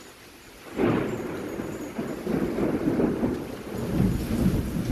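A thunderclap breaks suddenly about a second in and rumbles on over the hiss of monsoon rain.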